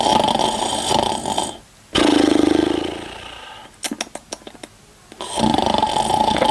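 A person snoring: a long rasping snore, then a loud fluttering one that fades away, a few small clicks, and the next snore building near the end.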